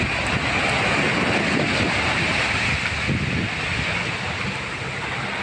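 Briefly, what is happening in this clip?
Small waves washing up and draining back on a sandy beach, with wind buffeting the microphone.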